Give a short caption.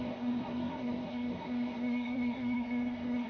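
Spex SamplePrep 8000-series mixer/mill running: a steady mechanical hum with one strong low tone.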